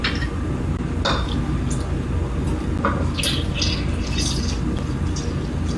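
A lemon half being squeezed in a hand-held citrus press over a plastic food processor bowl: a sharp click about a second in, a smaller one near three seconds, then a brief squish of juice dripping into the bowl.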